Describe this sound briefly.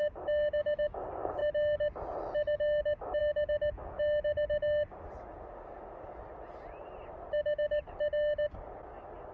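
Elecraft K1 transceiver's CW sidetone: a steady beep keyed on and off in dots and dashes as Morse code is sent with a paddle, with receiver hiss between the characters. The Morse spells out a reply with the station's location: "RR FB", "QTH Antibes", "at the beach /P", ending with BK.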